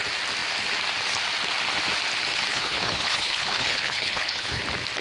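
Steady rain pattering on an umbrella held overhead, an even hiss dotted with many small drop ticks, with a few soft low thumps.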